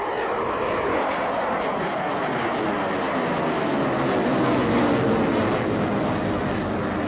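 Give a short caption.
Eurofighter Typhoon's twin EJ200 turbofans running at full afterburner as the fighter climbs steeply away after a performance take-off. The sound is loud and continuous, its tone sweeping slowly as the jet gains height.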